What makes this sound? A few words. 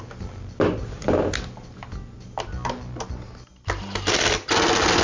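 cordless drill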